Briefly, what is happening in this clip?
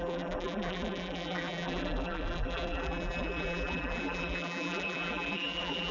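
Alstom-built R160A New York City subway train running along the track.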